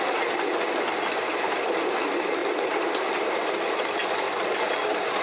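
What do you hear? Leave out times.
1883 Hunslet narrow-gauge steam locomotive running along the line, a steady noise of wheels on rails and the engine working.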